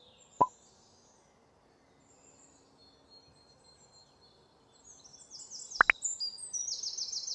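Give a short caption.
Birds chirping in bursts of quick high trills, with a few sharp clicks and two dull thuds in between.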